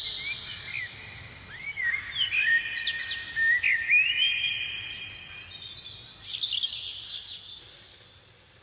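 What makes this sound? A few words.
bird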